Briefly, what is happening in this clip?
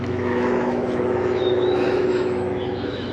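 Small quadcopter camera drone's propellers buzzing steadily at a few fixed pitches.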